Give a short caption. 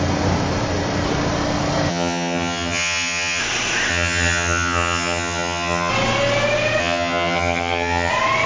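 Kintetsu Series 21 electric train's Mitsubishi IGBT VVVF inverter.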